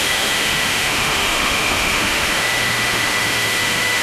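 Search-and-rescue helicopter hovering during a hoist: a loud, steady turbine whine, two high tones, over the even rush of rotor and wind noise.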